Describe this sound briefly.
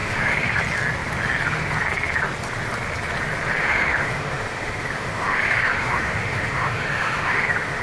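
Frogs croaking.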